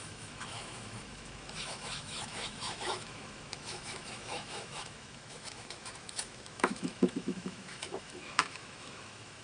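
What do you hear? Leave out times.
Sponge tip of a liquid glue bottle rubbed back and forth over the back of a sheet of cardstock paper: a faint, scratchy rubbing.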